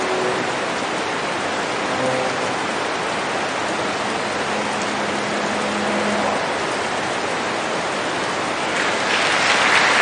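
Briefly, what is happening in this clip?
Heavy rain drumming on the theater roof, with faint held string-quartet notes beneath it.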